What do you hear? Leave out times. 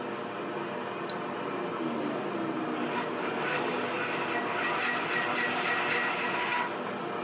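Bandsaw running with its blade cutting through a wooden block: a steady machine whine under the rasp of the blade in the wood.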